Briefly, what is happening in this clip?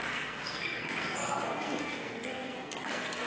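Table tennis balls clicking off paddles and tabletops in rallies, many short sharp ticks at an uneven pace, from more than one table.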